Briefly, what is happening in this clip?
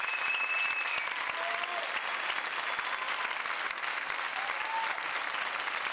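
Large audience applauding steadily.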